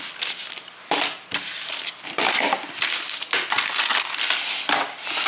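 Cardboard packaging box being handled and its flaps folded shut: irregular rustling and scraping of stiff card, with several sharper crackles.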